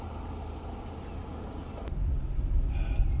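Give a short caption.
Boat's outboard motor running steadily at trolling speed.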